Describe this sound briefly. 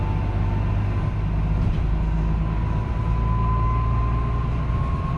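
Volvo B9TL bus's straight-six diesel engine and Voith automatic gearbox heard from inside the passenger saloon while the bus drives.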